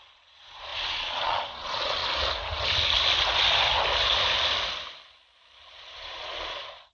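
Water from a garden hose spray nozzle splashing onto squash blossoms in a plastic bowl. The spray builds about half a second in and runs strongly, drops away briefly, then comes back for a moment and cuts off suddenly just before the end.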